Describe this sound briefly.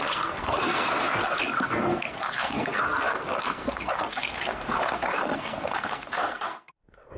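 Close-miked eating sounds: instant noodles and boiled egg chewed and slurped with loud, wet mouth noises.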